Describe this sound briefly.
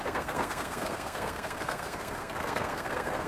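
Steady wind noise buffeting the microphone out of the window of a moving 15-inch-gauge miniature railway carriage, over the train's running noise on the track.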